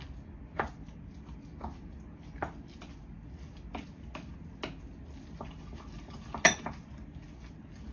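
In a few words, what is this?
stirring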